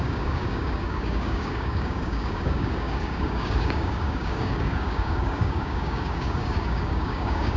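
Electric commuter train running at speed, heard from inside the front car: a steady rumble of wheels on the rails.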